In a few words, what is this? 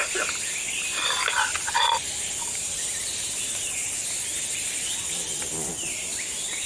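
grinding stone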